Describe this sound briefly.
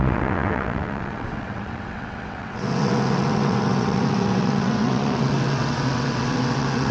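Flight-line machinery running, changing in blocks: a low rumble.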